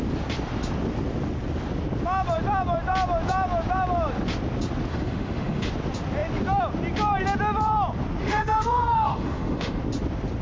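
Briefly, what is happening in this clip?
Steady rush of wind on the microphone and road noise from a car following a cyclist. Over it, a man's voice shouts encouragement in four bouts of quick repeated calls.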